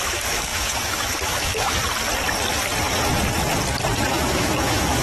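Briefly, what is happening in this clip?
Water and wind sounds around a small fishing boat on a lake: an uneven low rumbling wash with light splashes and clicks.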